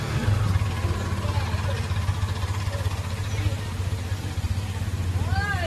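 Small tuk tuk (auto rickshaw) engine running steadily, a low drone with a rapid pulse. Near the end a short rising-and-falling call is heard over it.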